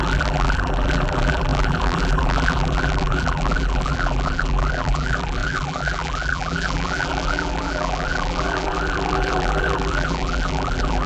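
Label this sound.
police siren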